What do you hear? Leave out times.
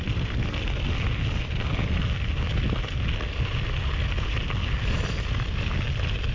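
Strong wind buffeting the microphone of a rider on a mountain bike going into a headwind: a steady, loud, low rumble with no breaks.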